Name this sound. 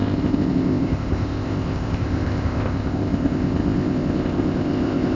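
motorcycle engine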